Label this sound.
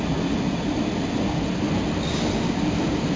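subway train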